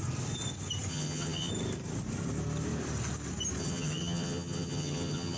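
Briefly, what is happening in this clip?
A knife blade grinding against a large cord-driven abrasive sharpening wheel.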